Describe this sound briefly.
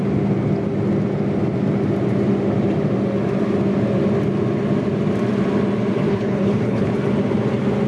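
Claas Lexion 580 combine harvester running steadily while harvesting, heard from inside its cab as an even engine and machinery drone.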